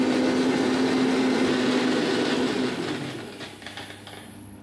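Electric mixer grinder running steadily as it grinds coriander leaves and green chillies into a paste. It is switched off about three seconds in and winds down to a stop.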